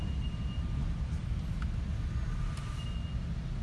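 Low, steady rumble of a car's engine and tyres heard from inside the cabin while driving slowly, with two faint short high-pitched tones, one at the start and one near the end.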